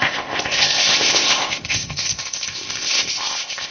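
Clear plastic wrapper of a sealed trading-card packet crinkling as it is handled, after a sharp click just after the start.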